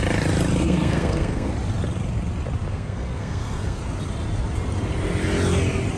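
Vehicle engine and road noise: a steady low rumble, with an engine note swelling near the start and again about four and a half seconds in.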